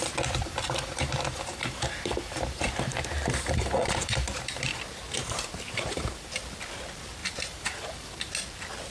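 Quick plastic clicks and knocks from a quartz wall clock being handled and its hands set back, loudest about three and a half seconds in, then thinning to a few faint scattered clicks.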